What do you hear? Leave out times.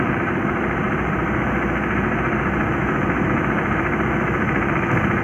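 Engine and road noise of a moving vehicle, heard from inside as it drives along; a steady drone throughout.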